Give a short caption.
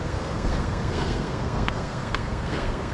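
Steady rushing of a river running over rocky rapids, with some wind on the microphone and a few faint clicks.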